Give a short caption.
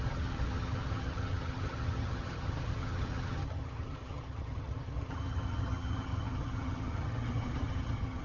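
BMW 635CSi's straight-six engine idling steadily.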